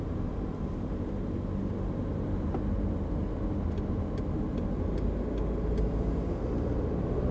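Small car driving on a country road, heard from inside the cabin: a steady low engine and tyre drone that grows a little louder near the end.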